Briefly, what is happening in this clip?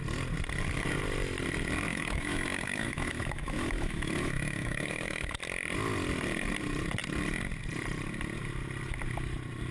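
Pit bike's small four-stroke single-cylinder engine revving up and falling back again and again as it is ridden over a bumpy dirt trail, with rattles and knocks from the bike over the bumps.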